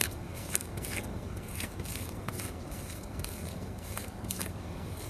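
Cotton swab rubbing over the marble surface of a sculpted bust in short, dry, scratchy strokes, about two or three a second, as the stone is cleaned of surface dirt.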